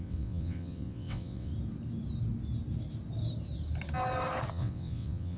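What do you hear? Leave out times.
Birds chirping and calling over a faint low rumble of outdoor background noise.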